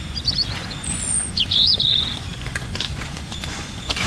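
Birds chirping over outdoor rural ambience: a few short chirps about half a second in, then a louder twittering call around one and a half seconds in, over a faint steady high-pitched tone and a low background rumble.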